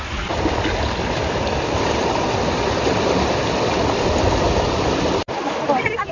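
Small sea waves washing and gurgling among granite shore boulders, a steady rushing wash that grows a little louder about half a second in. It cuts off suddenly near the end.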